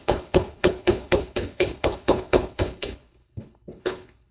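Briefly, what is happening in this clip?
Small gunsmith's hammer tapping a pin punch to drive the trigger housing pin out of a Canik TP9SFX frame.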